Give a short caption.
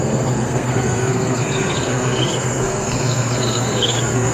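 Steady, high-pitched insect chorus of crickets or similar insects trilling without a break.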